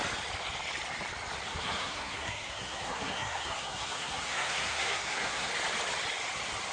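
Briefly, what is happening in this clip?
Small waves breaking and washing up a sandy beach.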